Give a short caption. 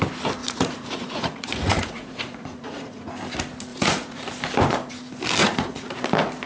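Packaging being handled and opened: crinkling and rustling with frequent irregular clicks and knocks, over a steady faint hum.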